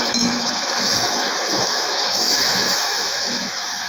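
Banana slices in hot sugar caramel sizzling steadily in a pot on the stove, the caramel just thinned with a few drops of water. A spoon stirs them, with one sharp clink against the pot about a third of a second in.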